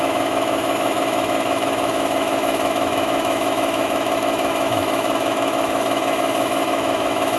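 8mm film projector running with a steady mechanical whir and hum.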